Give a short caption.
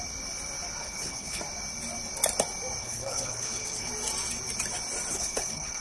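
Crickets trilling steadily in a high, continuous chorus, with a few faint knocks and scrapes from a knife shaving a wooden board.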